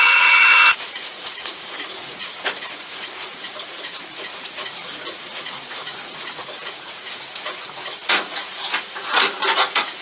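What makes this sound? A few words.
drill press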